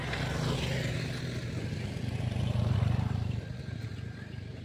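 A motor vehicle's engine passing close by, its hum growing louder over about three seconds and then dropping away about three and a half seconds in.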